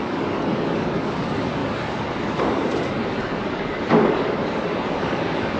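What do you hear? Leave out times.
Steady din of a city construction site and street traffic.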